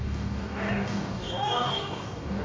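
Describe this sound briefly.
Repeated sharp cracks of a sepak takraw ball being kicked back and forth over the net during a rally.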